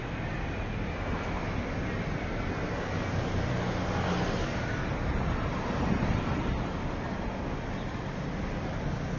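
Street traffic: the engines of a city bus and cars passing close by over a steady hum of road noise, loudest a little past the middle.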